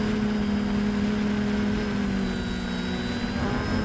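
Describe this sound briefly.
DJI Flamewheel F450 quadcopter's electric motors and propellers humming steadily, heard faintly through its onboard camera.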